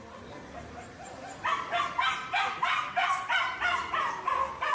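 A dog yelping in a rapid string of high-pitched cries, about three a second, starting almost two seconds in. These are the distress cries of a dog stranded on an air-conditioning unit high on a building's wall.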